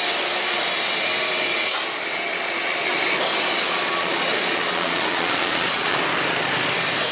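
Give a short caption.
Road traffic: a tanker truck's diesel engine and tyres running as it drives downhill past, with cars and a motorcycle passing close by.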